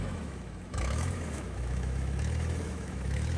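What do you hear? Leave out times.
Rice combine harvester's engine running close by, its pitch rising and falling as the load changes, with short bursts of rustling and scraping among the rice stalks.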